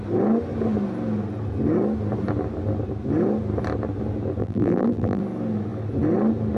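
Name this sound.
car engine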